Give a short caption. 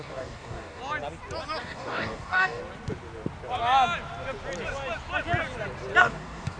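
Players shouting and calling to each other across a football pitch during play, several voices.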